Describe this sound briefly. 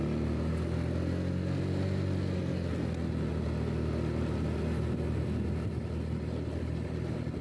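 2011 Yamaha Xeon scooter's single-cylinder four-stroke engine running while ridden, heard from the rider's seat.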